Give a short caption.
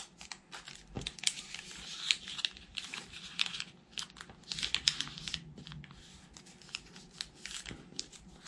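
A square of origami paper rustling and crinkling as it is folded by hand, the corners brought in to the centre. Irregular sharp crackles come as the fingers press and run the creases flat.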